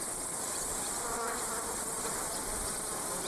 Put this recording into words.
silent village day as heard from Tauragnai mound